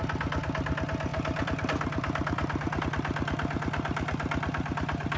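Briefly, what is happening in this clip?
The single-cylinder diesel engine of a Kubota two-wheel walking tractor runs steadily under load as it pulls a plough through a wet paddy field, with a fast, even firing beat.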